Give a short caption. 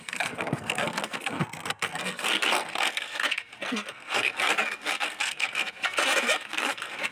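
Latex modelling balloon squeaking and rubbing against itself and the hands as it is twisted and pushed through a loop of the shape, in uneven spells broken by three brief silences.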